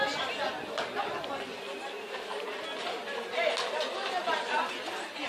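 Overlapping chatter of a group of teenagers all talking at once, with no single voice standing out. It cuts off abruptly at the end.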